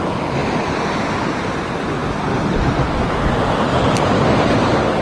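Sea washing against the rocks, with wind buffeting the microphone: a steady rushing noise that swells a little about four seconds in, with one faint tick.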